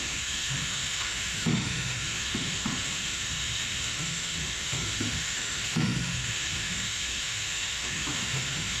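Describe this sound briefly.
Automatic ball valve assembly machine running.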